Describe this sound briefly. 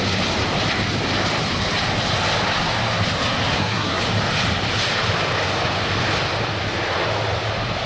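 Boeing 737 jet engines on landing and rollout: first a whine falling in pitch.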